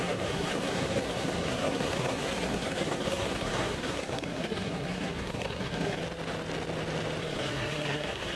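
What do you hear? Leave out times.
Motorcycle engine running at cruising speed over a steady rush of wind noise. The engine note rises and falls gently with the throttle.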